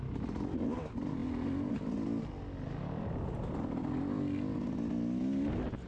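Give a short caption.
Yamaha 250 dirt bike engine riding along, revving up and dropping back several times as the throttle opens and closes.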